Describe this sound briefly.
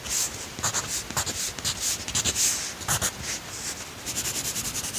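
Graphite pencil scratching on drawing paper. Separate, irregular strokes come first.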